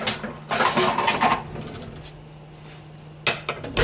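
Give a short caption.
Kitchen utensils clattering and knocking while a drawer is rummaged to fetch a wooden spoon.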